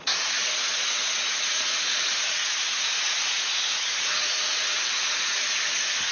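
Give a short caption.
Electric angle grinder with a flap disc grinding steel.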